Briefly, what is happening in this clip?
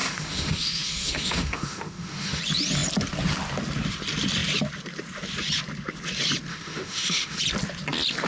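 Fly line being stripped in while a small brook trout is played to the net.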